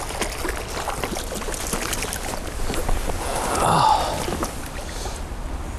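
Small creek water running with wind rumbling on the microphone, broken by scattered small splashes and clicks as a hooked small rainbow trout is brought to the landing net. A short breathy vocal sound about four seconds in.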